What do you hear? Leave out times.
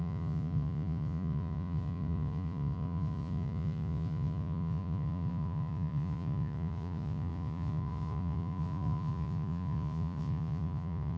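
Steady cabin hum of a driverless Kelana Jaya Line LRT train standing at a station platform: an even low drone with a faint steady high whine over it, with no sound of movement.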